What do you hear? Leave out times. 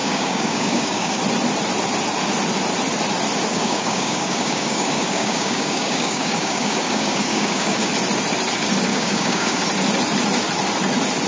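Steady rushing noise of freight wagons rolling past on the rails, even in level throughout with no horn.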